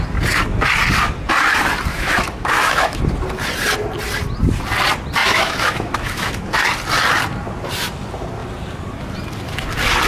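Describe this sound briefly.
Hand trowels scraping and spreading grey waterproofing paste over concrete roof tiles.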